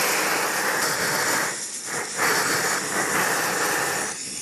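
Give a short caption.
Propane weed-burner torch running with a loud flame roar that surges and eases as its squeeze valve is worked.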